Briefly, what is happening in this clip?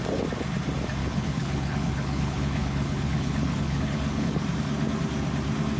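1966 Ford N700 truck's engine running steadily at a fast idle, powering the hydraulic hoist as the dump bed is raised.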